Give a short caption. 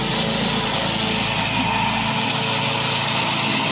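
Petrol engine of a remote-controlled tracked mower running steadily as the machine pushes snow with its front blade.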